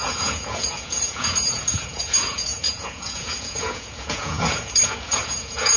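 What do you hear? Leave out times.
Two dogs play-wrestling: scattered scuffs and clicks of paws and jaws on dirt.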